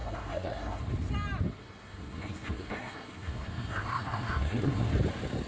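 Low rumble of a vehicle's engine and road noise heard from inside a moving vehicle in traffic, swelling a little past the halfway point, with voices talking at times.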